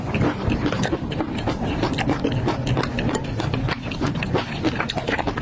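Close-miked chewing of crunchy peanuts in chili oil: a rapid, irregular run of crisp crunches, several a second.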